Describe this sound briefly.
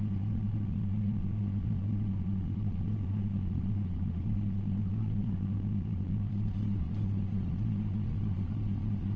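Steady low drone inside the cabin of a Boeing 777-300ER, its General Electric GE90 engines and cabin airflow heard from a window seat over the wing, holding one pitch throughout.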